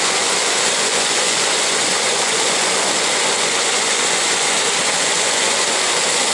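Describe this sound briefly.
Waterfall water rushing and churning, a steady, unbroken noise.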